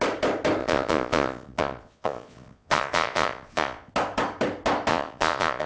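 Hammer tapping rapidly on wood, about four blows a second, with a short pause about two seconds in and stopping about five and a half seconds in: freshly glued 2x4 inlay boards being knocked level in a table-top frame.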